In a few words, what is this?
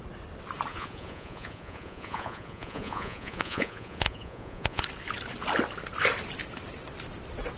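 mud sloshing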